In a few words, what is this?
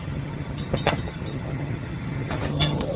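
metal clinks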